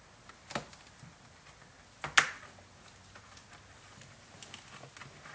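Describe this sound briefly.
Scattered light clicks and taps of a trim tool pressing a dash cam wire into the gap between the headliner and the windshield.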